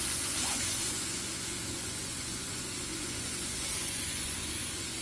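A CO2 laser cutting machine running during a cutting pass: a steady hum made of several low tones, with a constant hiss over it and no pauses.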